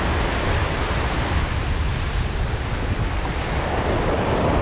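Ocean surf washing and breaking over shoreline rocks, a steady loud wash with one wave surging louder near the end, and wind buffeting the microphone.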